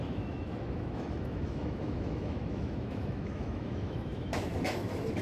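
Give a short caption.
Mumbai suburban electric local train running, with a steady rumble.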